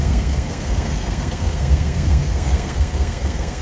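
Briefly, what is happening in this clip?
Heavy thunderstorm rain falling steadily, a constant hiss.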